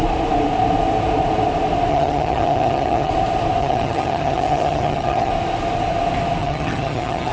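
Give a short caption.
MTR East Rail Line R-Train electric multiple unit heard from inside the car as it slows into a station: a steady running rumble with a motor whine that slowly falls in pitch.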